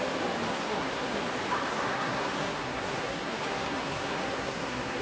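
Steady rushing noise of water being churned by swimmers in a pool, an even wash of splashing with no distinct strokes.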